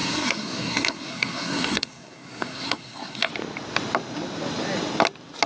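About ten irregular sharp clicks and crackles over a faint hiss, from long-tailed macaques shifting and grooming on dry leaf litter.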